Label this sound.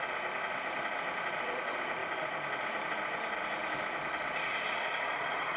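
RC truck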